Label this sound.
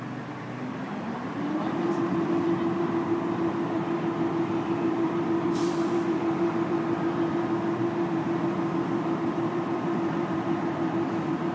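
fire truck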